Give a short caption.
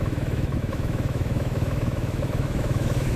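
Motorbike engine running steadily while being ridden along a road, an even low rumble with no change in speed.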